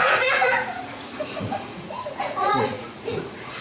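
Children laughing and chattering, loudest in the first half second and then quieter.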